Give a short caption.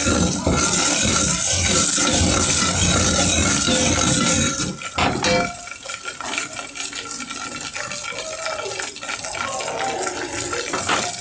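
Butter and flour roux sizzling in a metal pot while a spoon stirs it, with repeated scraping strokes against the pot.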